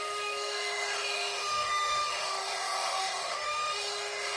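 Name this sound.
die grinder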